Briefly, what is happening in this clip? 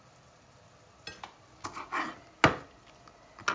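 Kitchen knife chopping spring onion on a wooden cutting board.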